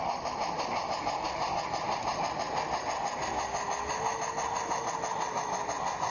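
Model steam locomotive and its freight cars running along a model railway track: a steady running noise with a fast, even pulsing.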